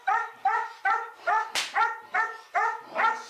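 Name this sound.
dog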